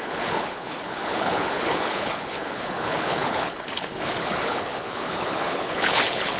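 A hooked fish splashing at the water's surface as it is reeled in, over a steady hiss of wind and lapping water; a brief louder splash comes about five and a half seconds in.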